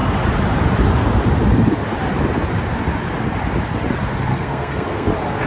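Steady street traffic noise, a continuous roar of passing vehicles, a little louder for the first two seconds.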